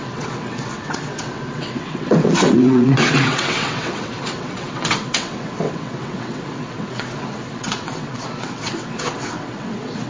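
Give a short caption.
Metal spoon scraping and clinking against a metal sheet pan and a plastic container as greasy chicken feed is scooped up and packed down.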